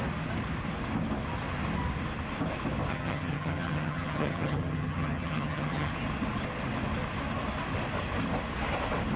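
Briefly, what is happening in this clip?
Old diesel railcar under way, heard from inside the passenger cabin: a steady rumble of the underfloor diesel engine and running gear, with the wheels clacking over rail joints now and then.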